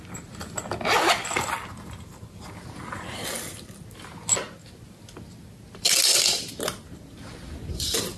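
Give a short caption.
Plastic toy-shaped containers being handled and shaken, pouring glitter and sequins onto a glass tray: irregular rattles, taps and clicks with quiet gaps between.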